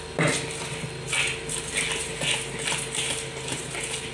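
A spoon stirring rice batter in a stainless steel bowl, clinking and scraping against the steel: one sharper knock just after the start, then lighter clicks about every half second.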